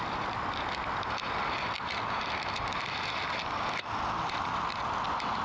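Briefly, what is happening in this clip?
Model electric locomotive and passenger coaches rolling along the track with a steady running hiss and irregular sharp clicks, growing more frequent as the train passes, typical of wheels crossing rail joints.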